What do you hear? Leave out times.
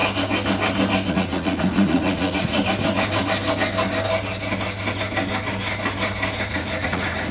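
A small hand tool rubbing back and forth along the wooden edge of a guitar neck as glue is worked into the edge binding: a continuous fine scraping over a steady low hum.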